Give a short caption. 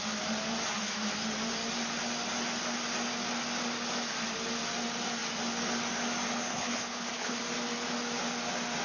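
Small gasoline engine driving a forage chopper at speed while its blades shred dry stalks fed into it, a steady hum over a dense hiss. The engine's pitch sags briefly now and then as bundles go in and load it.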